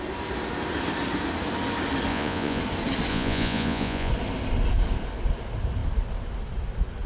Electric train 01
Electric train leaves train station.